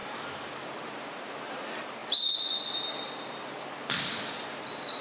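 A referee's whistle blows once, a short high blast, and about two seconds later a volleyball is struck with one sharp smack, over the steady noise of a sports hall.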